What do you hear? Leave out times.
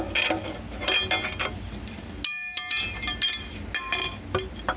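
Steel bar clinking and clanking against the lugs of a heavy-duty Eaton Fuller clutch's adjusting ring as it is levered around, to move the throwout bearing closer and take up too much clutch-brake clearance. Scattered sharp metal knocks come in clusters.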